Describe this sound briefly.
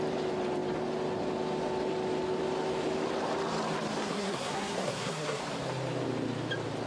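Engine of an open off-road vehicle running under load as it drives through a shallow river, with water rushing and splashing against it.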